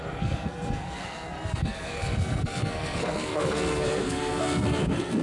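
Small OS FS40 four-stroke glow engine of a radio-controlled sport plane running in flight, its propeller drone steady at first and shifting in pitch from about three seconds in as the plane passes and manoeuvres.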